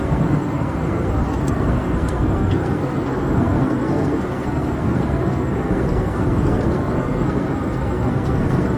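Cabin sound of a Fiat Punto II with its 1.2-litre 60 hp four-cylinder petrol engine, driving at a steady pace: a low engine hum under even tyre and road rumble.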